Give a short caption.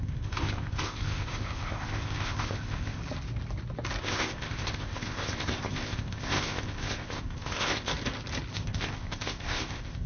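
Thin plastic wrapping on a vacuum-packed foam mattress crinkling and tearing as it is handled and cut open, in irregular bursts with a few louder rips.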